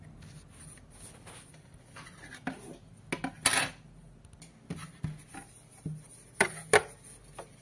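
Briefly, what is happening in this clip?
Hands handling a metal monitor wall-mount arm and its cables: scattered clicks, taps and light clatter of metal and plastic parts.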